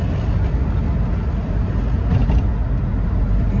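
Steady low road and engine noise of a moving car, heard from inside the cabin.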